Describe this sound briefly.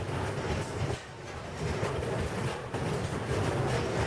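Antique stationary gas engines running, with a rapid run of repeated knocks over a steady mechanical din.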